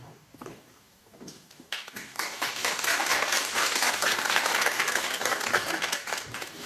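Audience applauding: a few scattered claps at first, swelling into full, dense applause a little over one and a half seconds in and dying away near the end.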